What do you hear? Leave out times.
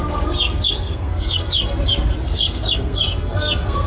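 Birds chirping continuously, many rapid high chirps each falling in pitch, over a steady low rumble.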